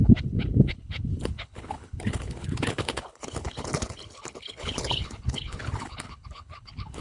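Chukar partridges calling, a run of sharp, quick clucking notes, then a flurry of wingbeats and scuffling as a bird flaps. Wind rumbles on the microphone throughout.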